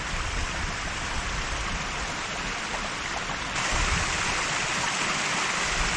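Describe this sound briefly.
Waterfall and stream water rushing in a steady hiss, with some low wind rumble on the microphone.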